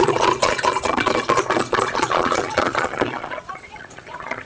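Juice pouring from a carton into a glass, glugging and splashing as the glass fills, easing off in the last second or so as the stream thins.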